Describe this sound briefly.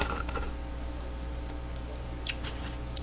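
Scattered small clicks and crackles of eating close to a microphone: chewing chicken and handling an aluminium soda can.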